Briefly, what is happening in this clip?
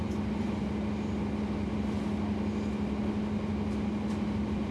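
Inside a NABI 416.15 transit bus, its Cummins ISL9 diesel engine running with a steady hum.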